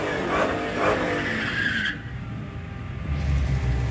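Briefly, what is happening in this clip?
Dodge Challenger Hellcat doing a burnout.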